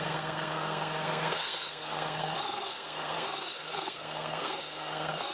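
Sanden air-conditioning compressor driven by a belt from a VFD-fed electric motor, running with a steady hum. From about one and a half seconds in, several short bursts of hiss come and go, roughly one a second.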